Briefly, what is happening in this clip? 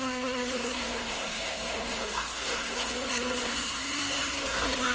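Corded rotary tool spinning a small abrasive drum, sanding the rubber cushion of a snooker table pocket: a steady motor whine over a hissing grind.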